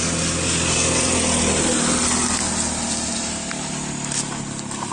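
A minivan drives past close by, its engine and tyres growing louder to a peak about one and a half seconds in, the pitch dropping as it goes by, then fading away.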